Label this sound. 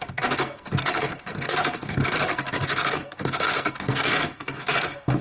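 pole lathe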